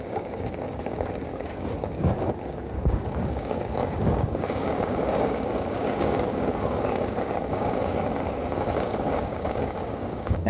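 Lamb cutlets sizzling and fat crackling on a barbecue grill, the fat dripping down and making the flames flare up; the sizzle grows louder about four and a half seconds in. A few clicks of metal tongs as the cutlets are turned, and a woman's voice starts near the end.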